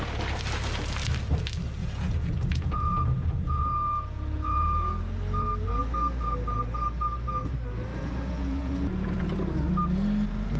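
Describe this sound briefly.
Heavy machine engine running steadily, with several bursts of rapid reversing-alarm beeps.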